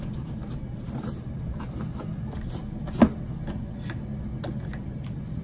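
Handling noise from cleaning an iRobot Roomba i7: scattered light clicks and rustles of plastic parts over a steady low hum, with one sharp click about two and a half seconds in.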